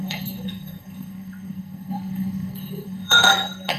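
Glassware clinking once, sharply, about three seconds in, with a short ring. Earlier there are a few faint clicks over a low steady hum.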